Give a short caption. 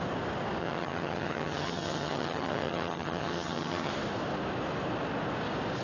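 Manila LRT Line 1 first-generation light rail train running in along the platform and slowing to a stop.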